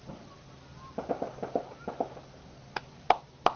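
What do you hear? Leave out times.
Firecrackers going off: scattered quieter pops.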